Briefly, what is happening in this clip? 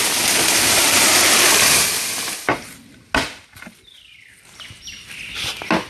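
A blade chopping into a green bamboo culm: about eight sharp strokes in a steady rhythm.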